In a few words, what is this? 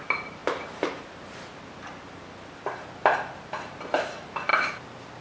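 dough scraper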